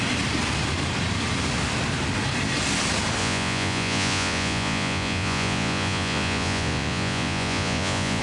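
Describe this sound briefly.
Florida East Coast freight train's intermodal cars rolling past close by: a steady loud rolling noise of steel wheels on rail, with a few sharp clanks early on.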